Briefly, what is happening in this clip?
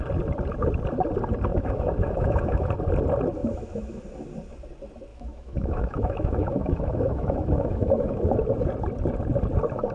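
A diver's breathing heard underwater through the camera housing.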